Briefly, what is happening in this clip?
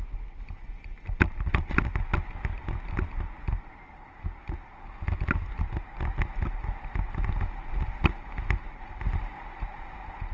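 Mountain bike ridden along a dirt trail, heard from a camera mounted on the bike: wind buffeting the microphone as a low rumble, with tyres crunching over gravel and the bike rattling in a dense run of clicks.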